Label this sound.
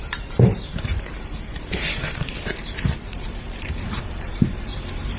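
spoon and bowl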